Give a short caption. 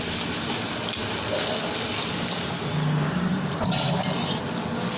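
Steady sizzle of a luchi deep-frying in hot oil in a karai.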